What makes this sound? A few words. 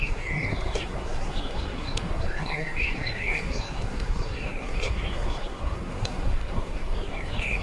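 bird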